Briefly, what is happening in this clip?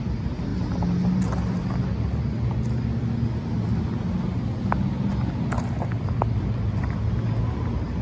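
Porsche 944's engine idling, a steady low rumble, with a few faint clicks over it.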